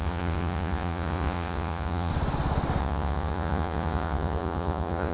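Royal Enfield Hunter 350's single-cylinder engine running steadily as the motorcycle is ridden along, with a continuous rush of wind and road noise.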